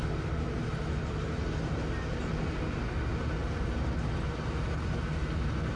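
Leyland Atlantean AN68/1R bus's Leyland O.680 six-cylinder diesel engine running steadily, a low, even drone.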